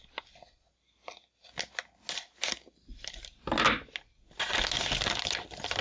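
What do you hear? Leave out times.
Thin clear plastic bag crinkling in the hands in scattered short crackles.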